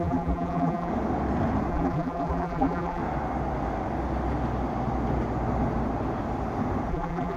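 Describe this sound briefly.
Steady city traffic noise: a continuous rumble and hiss with no distinct events.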